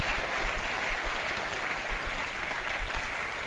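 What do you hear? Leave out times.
Members of the parliamentary chamber applauding at the close of a speech, a steady, dense clapping.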